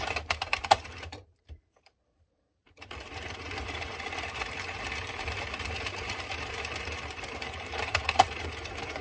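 Addi Express Kingsize circular knitting machine being hand-cranked, its needles clattering steadily around the ring as it knits a thick acrylic yarn smoothly. It stops about one and a half seconds in, starts again about a second and a half later, and stops near the end, with a few sharper clicks along the way.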